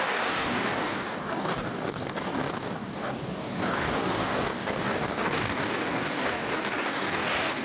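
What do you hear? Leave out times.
Airflow rushing over the onboard camera microphone of an unpowered F3F slope-racing glider (Predator 2), rising and falling with airspeed and manoeuvres.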